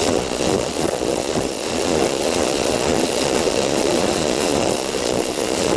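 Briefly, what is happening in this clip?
Sea-Doo jet ski running across the water, its engine mixed with choppy wind buffeting and water noise on the handlebar-mounted camera.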